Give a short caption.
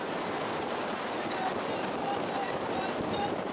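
Steady wind buffeting the microphone aboard a moving boat, over the rush of water and the boat's drone.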